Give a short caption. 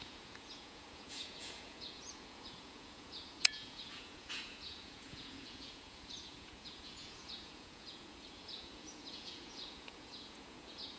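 Small birds chirping repeatedly over faint outdoor background noise.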